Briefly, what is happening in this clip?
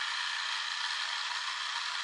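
Small electric drive motor and plastic gear train of a Lego-clone RC car running steadily, a high whir with a gear rattle.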